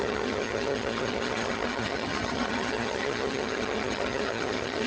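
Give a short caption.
Foley Belsaw Sharpall grinder running, its wheel grinding the steel wood chipper blades held in a sliding fixture. The grinding comes and goes.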